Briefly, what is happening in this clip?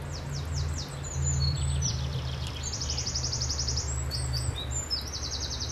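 A songbird singing a run of high phrases, several of them fast trills, over a steady low rumble.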